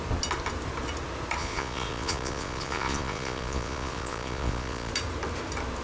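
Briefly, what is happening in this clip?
Scattered light clicks and knocks of a small glass bowl and fingers against a plate as turmeric is sprinkled and rubbed into whole fish by hand.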